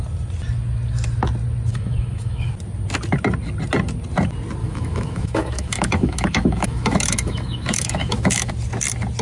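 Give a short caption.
Wrench and ratchet clicking and clinking on the brake master cylinder's metal fittings and mounting nuts: scattered sharp clicks and knocks.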